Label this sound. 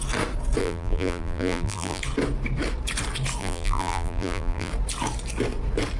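ice chewing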